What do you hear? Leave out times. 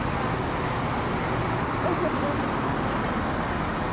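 Road traffic on a city street.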